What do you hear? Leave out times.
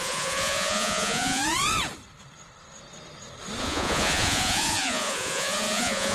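Brushless motors and props of a 5-inch FPV freestyle quadcopter (Hyperlite 2207.5 2550kv motors on Gemfan 5-inch props), heard from the on-board camera, whining with a pitch that rises and falls with the throttle.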